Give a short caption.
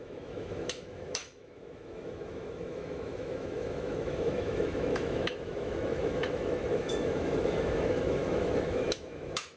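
Hammer blows ringing on a tool held against hot steel on an anvil.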